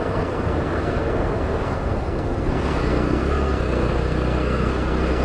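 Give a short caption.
Motorcycle engine idling steadily. After an abrupt cut, the same motorcycle is heard riding along at about 40 km/h, its engine running under a noisy rush of wind and road noise.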